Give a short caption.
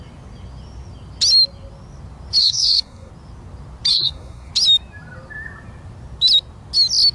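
Eurasian siskin calling.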